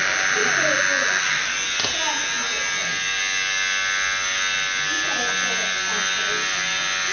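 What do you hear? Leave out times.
Corded electric hair clippers running with a steady buzz as they cut a boy's short hair, with voices talking over them for much of the time.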